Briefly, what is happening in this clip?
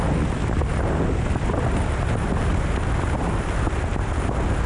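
Steady wind rushing over the camera microphone while riding a Yamaha FJR1300 motorcycle at road speed, with the inline-four engine and tyre noise underneath.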